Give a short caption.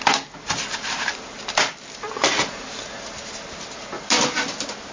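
Amazon Fire HD 10 tablet's plastic housing being pried apart: scattered sharp clicks and snaps as its plastic tabs release, with a few short scraping sounds.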